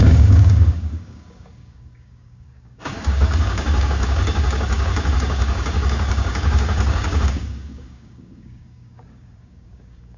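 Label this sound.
car engine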